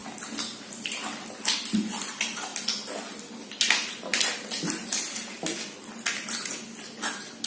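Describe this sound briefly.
Pringles potato crisps crunched and chewed by two people eating face-down from paper plates without hands: irregular crackles and clicks throughout.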